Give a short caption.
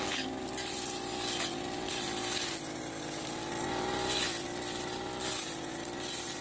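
Backpack brush cutter engine running at high revs, with rapid rasping swishes as the cutting head slashes through tall cogon grass.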